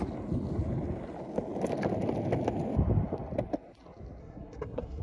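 Skateboard wheels rolling on a concrete path: a steady rumble with scattered sharp clicks, easing off and getting quieter about three and a half seconds in.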